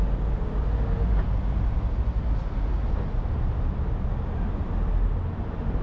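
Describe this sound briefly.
A car driving through city traffic: a steady low rumble of road and engine noise.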